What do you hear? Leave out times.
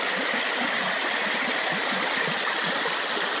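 A small woodland stream running over stones.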